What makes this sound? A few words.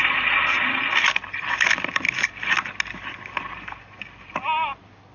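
ATV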